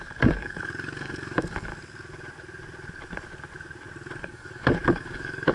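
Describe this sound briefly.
Dirt bike engine running at a steady low speed along a rough trail.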